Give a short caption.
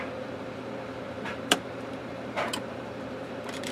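Plastic Panasonic KX-TG6074 cordless phone handsets being handled and set down on a wooden desk: scattered sharp clicks and knocks, about a dozen, over a steady low hum.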